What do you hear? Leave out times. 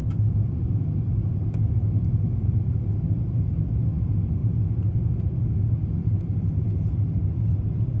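Airliner cabin noise on the way in to land: a steady, loud low rumble of the engines and airflow.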